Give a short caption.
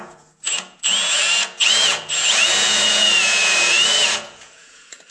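Power drill boring holes in a welded steel bumper with cutting oil. A few short bursts come first.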